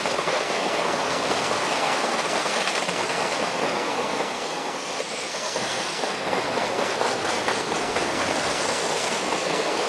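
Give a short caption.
Norfolk Southern mixed freight train of tank cars, gondolas and covered hoppers rolling past close by.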